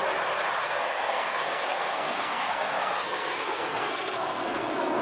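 Military jet engines, loud and steady. The sound sweeps down in pitch about two and a half seconds in as a jet passes.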